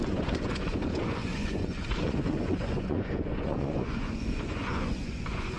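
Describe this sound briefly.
Mountain bike descending a hard-packed dirt trail at speed: wind rushing over the camera microphone and knobby tyres rolling on the dirt, with constant small rattles and clicks from the bike.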